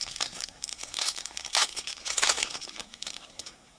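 Foil wrapper of a 2022 Panini Prizm WWE trading-card pack crinkling and tearing as it is opened by hand: a run of irregular crackles, loudest about halfway through, stopping just before the end.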